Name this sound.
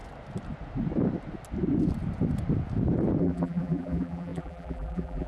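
wind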